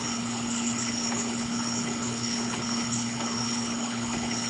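Steady low electrical hum, with high, thin cricket trilling that breaks on and off above it.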